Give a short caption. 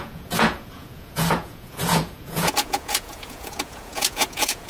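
Kitchen knife chopping on a plastic cutting board: irregular taps and knocks.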